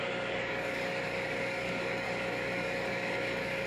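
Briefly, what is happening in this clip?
Stick welding: the arc sizzling steadily, over the drone of an engine running at a constant speed, as from an engine-driven welder or generator.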